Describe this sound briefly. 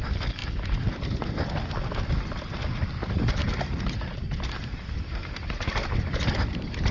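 Mountain bike riding down a rooty dirt trail, heard from a camera on the bike or rider: a continuous low rumble of tyres and wind on the microphone, with frequent knocks and rattles as the bike goes over roots and bumps.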